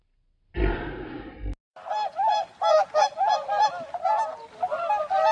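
A lion gives one short low roar about a second in, which cuts off abruptly. Then a group of waterfowl, geese or swans, honk over and over, several calls a second and overlapping.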